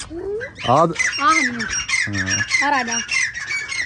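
A flock of cockatiels squawking and chattering at once, a rapid run of short harsh calls that starts about a second in and keeps on, as a hand reaches toward a bird clinging to the cage wire.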